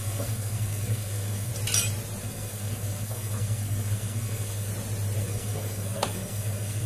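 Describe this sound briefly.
Sliced onions frying in hot oil in a pan, a steady sizzle over a low hum, with a few light clinks of the spoon against the pan.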